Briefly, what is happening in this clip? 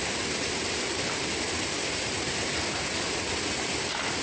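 Steady hiss with a thin, steady high tone.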